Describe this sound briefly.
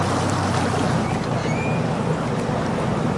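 Outboard motor of a bass boat running at low speed, with a steady low hum under the rushing, churning water of the wake.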